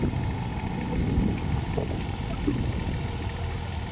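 Kubota mini excavator's diesel engine running steadily with a low rumble.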